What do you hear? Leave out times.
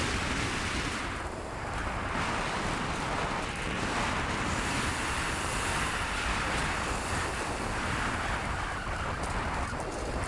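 Wind rushing over a GoPro riding on a Bixler 2 foam RC plane in flight, with the whine of its electric pusher motor and propeller.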